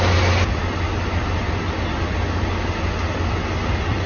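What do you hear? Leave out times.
A DE10 diesel-hydraulic locomotive's V12 diesel engine running with a steady low hum, heard close beside the locomotive.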